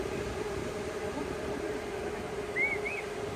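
Steady hum of a show-drone swarm's many rotors, with low gusty rumble beneath it. About two and a half seconds in, two short high squeaks rise and fall.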